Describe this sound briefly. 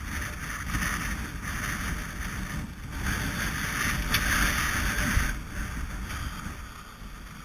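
Skis sliding and scraping over packed snow, with wind buffeting the action camera's microphone.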